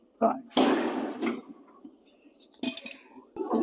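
Metal clinks and clanks of gym equipment, irregular, with a sharp clank near three seconds in.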